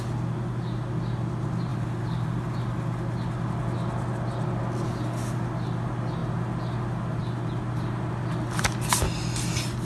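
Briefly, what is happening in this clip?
A steady low hum.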